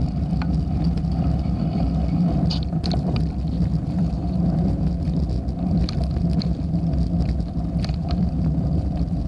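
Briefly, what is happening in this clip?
Bicycle rolling over a packed dirt and gravel trail, heard through a handlebar-mounted camera: a steady rumble of tyres and bar vibration, with a few sharp clicks and rattles.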